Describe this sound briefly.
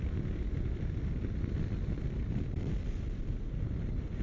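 Honda NC700X motorcycle riding at a steady cruise: the parallel-twin engine's drone blended with a steady low rush of wind and road noise on the microphone, with no gear changes or revving standing out.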